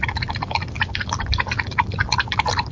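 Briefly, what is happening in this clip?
Opossum lapping water from a metal bowl.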